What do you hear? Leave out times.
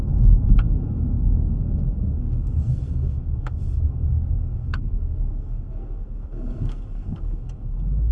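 Car engine and road noise heard from inside the cabin.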